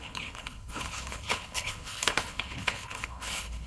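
Paper rustling and crinkling as a folded letter is unfolded and slid against a paper envelope pocket, a scatter of short crackles and taps, a couple of them louder about two seconds in.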